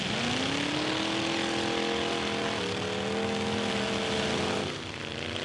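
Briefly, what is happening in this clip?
Engines of full-size demolition derby cars revving hard and held at high revs.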